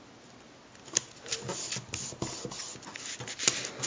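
Cardstock being handled and pressed into place on a card base: faint rustling and small clicks of paper, with a sharper click about a second in.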